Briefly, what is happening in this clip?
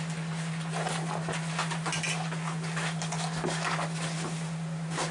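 Someone moving about a small room handling things.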